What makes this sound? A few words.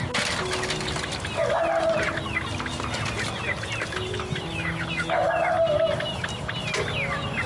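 chicken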